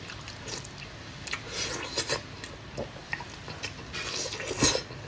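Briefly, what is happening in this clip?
Close-miked eating.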